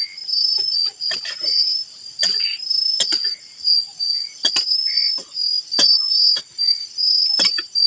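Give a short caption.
Night-time insect chorus: a high pulsing chirp and a still higher steady trill, with scattered sharp clicks and knocks throughout.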